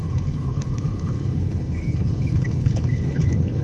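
Steady low rumble of a moving vehicle's engine and road noise, heard from inside the vehicle.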